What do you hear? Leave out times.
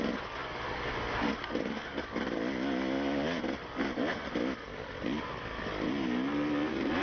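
Two-stroke single-cylinder engine of a 2017 Yamaha YZ250 dirt bike, revving up and down over and over as it is ridden hard along a rough single-track. Scattered knocks and rattles come from the bike over the bumps.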